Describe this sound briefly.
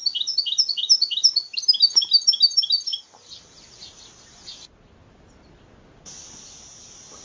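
European goldfinch singing: a short call.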